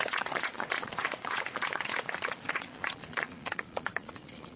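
Small audience applauding, the claps thinning out and dying away toward the end.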